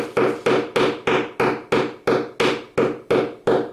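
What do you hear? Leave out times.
Small hammer tapping a wall anchor flush into a wall.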